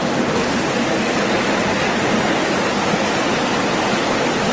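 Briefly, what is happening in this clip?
Heavy typhoon rain pouring down in a loud, steady, dense hiss, with water running off a roof edge.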